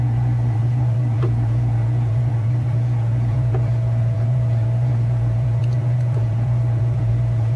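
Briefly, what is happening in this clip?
Steady low hum of bench equipment.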